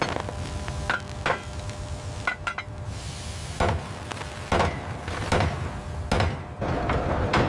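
Hammers striking iron rivets and girders: about a dozen sharp metallic blows at irregular intervals, each ringing briefly, over a steady din of work.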